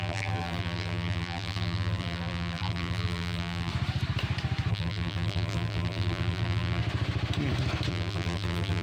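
A small engine running steadily with an even, fast chugging beat that grows a little louder toward the end. A sharp click comes just after the start.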